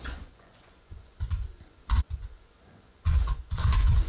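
Computer keyboard typing, single keystrokes at an uneven pace that come faster in the last second.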